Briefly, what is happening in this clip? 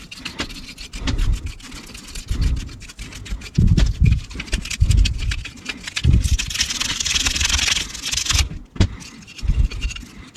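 An old car battery charger's transformer and wires being handled and turned over by hand, making irregular scratching, rubbing and light knocks.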